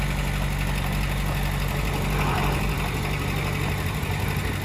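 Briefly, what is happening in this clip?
Diesel engine of heavy earthmoving equipment running steadily, with a low, even hum.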